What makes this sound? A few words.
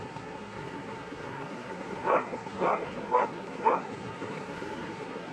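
dog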